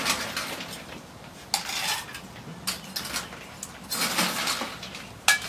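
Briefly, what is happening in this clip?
Metal mixing tins, bar tools and glassware being handled on a bar top: scattered clinks and knocks, one short ringing clink, with a few brief stretches of hiss.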